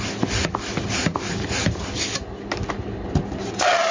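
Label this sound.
balloon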